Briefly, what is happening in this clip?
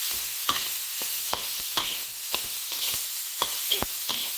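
Fried rice sizzling in a wok while a metal spatula stirs and scrapes it, with frequent sharp clicks of the spatula against the pan.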